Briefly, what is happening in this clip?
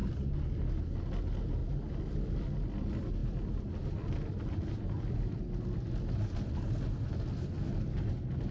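A 97-year-old tram car running along a street, heard from inside the car: a steady low rumble of wheels on rails and running gear.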